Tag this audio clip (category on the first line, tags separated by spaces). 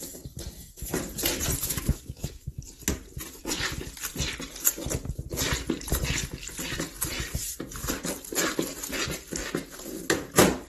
Sound effects > Objects / House appliances
wet wring Phone-recording drench foley mop spin bucket